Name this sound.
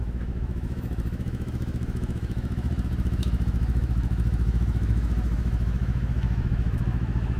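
vehicle engine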